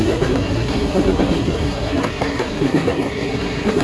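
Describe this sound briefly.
Freight train of coal gondolas rolling past close by, steel wheels clacking rhythmically over the rail joints. The sound dips just after the locomotive goes by.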